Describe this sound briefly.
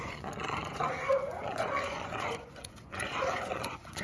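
Two American Bully dogs growling as they tug a ball between them in play, with rough, uneven growls that break off briefly a few times.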